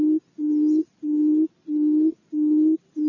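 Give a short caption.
Barred buttonquail's booming call.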